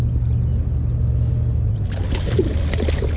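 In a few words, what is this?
fish splash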